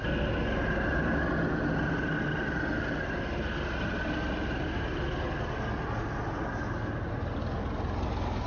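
MerCruiser 3.0 L four-cylinder marine engine idling steadily on a test run, its cracked exhaust manifold sealed from outside with flexible gasket maker and holding without leaks.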